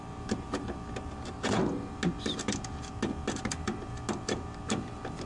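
Screwdriver tightening a breaker's lug screw down on a copper wire in an electrical panel: a run of sharp metal clicks and scrapes, with one louder knock about one and a half seconds in, over a faint steady hum.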